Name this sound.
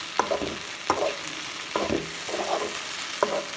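stir-frying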